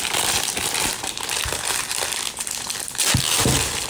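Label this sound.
plastic bag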